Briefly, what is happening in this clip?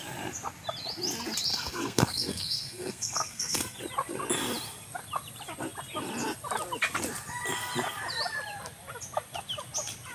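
Free-range chickens clucking as they forage, among many short high chirps and light scratching clicks.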